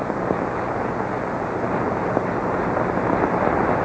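Steady hiss and rumble of an old, worn television soundtrack, with no distinct sound standing out.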